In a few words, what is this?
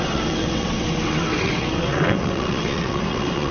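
truck engine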